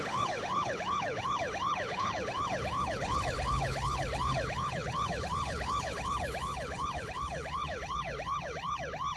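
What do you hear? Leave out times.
Police car siren yelping.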